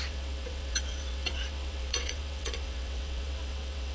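Smartphone being handled: about five light clicks and taps over two and a half seconds, the loudest about halfway through, over a steady low mains hum.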